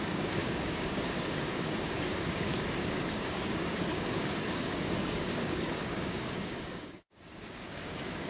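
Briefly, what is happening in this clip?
Waterfall.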